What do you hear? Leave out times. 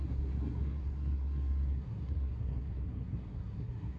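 Train of passenger coaches rolling slowly along the platform track: a steady low rumble of wheels on rail.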